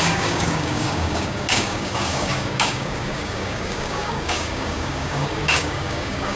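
Steel taping knife clicking against a gypsum-board ceiling edge while joint compound is applied: about six sharp clicks at uneven intervals over faint room noise.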